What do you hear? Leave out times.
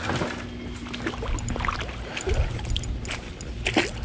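Feet wading into shallow creek water: light splashing and sloshing, with a few sharp, irregular clicks.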